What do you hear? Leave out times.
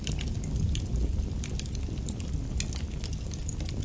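Wood logs burning in a brick fireplace: irregular crackles and sharp pops over a low, steady rumble of the flames, with a few louder pops scattered through.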